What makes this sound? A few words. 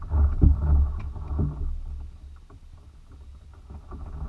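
kayak hull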